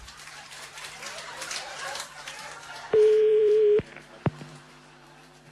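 Telephone ringback tone on an outgoing call: one steady beep of just under a second, about halfway through, as the called line rings unanswered. Faint line noise and murmur come before it, and a short click follows.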